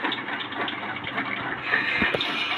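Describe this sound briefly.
Electric chaff cutter running steadily, its belt-driven blades chopping green fodder as it is hand-fed through the feed rollers, with a constant motor hum under the chopping.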